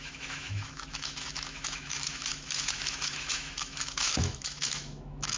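A 3x3 speedcube being turned very fast in a speedsolve: a dense run of plastic clicking and clattering, with a brief pause about four and a half seconds in before the turning resumes.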